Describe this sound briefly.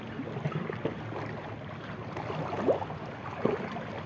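Shallow sea water lapping and sloshing against shoreline rocks: a steady wash with a few brief splashes scattered through.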